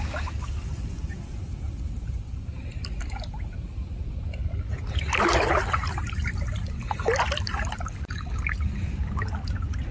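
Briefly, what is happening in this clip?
Water sloshing and splashing in three bursts.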